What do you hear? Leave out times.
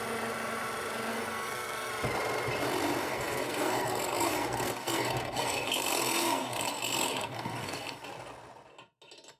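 Corded electric drill converted to run on an 18-volt Makita battery, drilling a step (pyramid) bit into thin-walled hollow steel tube. Each run goes from a steady motor whine to a rough grinding as the bit cuts the metal.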